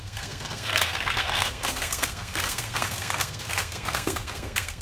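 Rapid, irregular clattering of a belt-fed Nerf Vulcan blaster firing darts, with a denser, louder burst about a second in.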